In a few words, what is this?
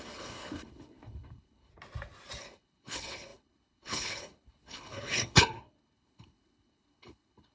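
meat grinder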